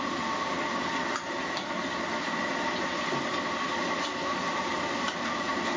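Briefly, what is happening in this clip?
Mantis shrimp deep-frying in a wok of hot oil: steady sizzling and bubbling over the roar of a gas burner, with a few sharp metal clinks of the ladle and spatula against the wok.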